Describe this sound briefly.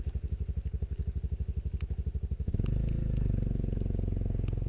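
Honda CRF250L's single-cylinder four-stroke engine running at low revs with an even, rapid pulse as the bike is ridden slowly.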